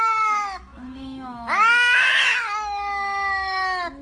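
Domestic cat meowing in long, drawn-out calls. A call ends just under a second in, a short lower call follows, then a loud call of about two seconds rises in pitch at its start.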